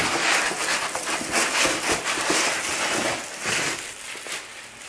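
Plastic wrapping rustling and crinkling as a packed item is pulled out from between foam inserts in a cardboard box, dying down about four seconds in.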